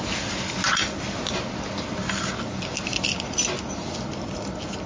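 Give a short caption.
Metal parts of a disassembled Abu Garcia Ambassadeur 1500C baitcasting reel clinking and tapping as they are handled and set down on a wooden table. Scattered clicks.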